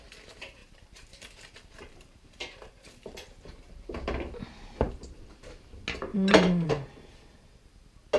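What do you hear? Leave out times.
Clinks and knocks of a metal carving fork and knife against a roasting pan and a wooden cutting board, with aluminium foil rustling, as a beef rib roast is lifted out of its pan.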